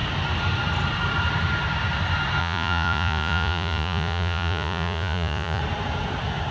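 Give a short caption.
Turbofan engines of a four-engine C-135-family military jet taxiing, a steady rushing noise over a low rumble.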